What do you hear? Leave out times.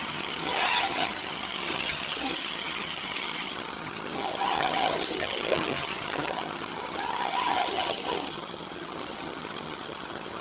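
Okuma Stratus-V spinning reel cranked in short spurts as a twitching jig is worked, each spurt a brief whirring, clicking burst.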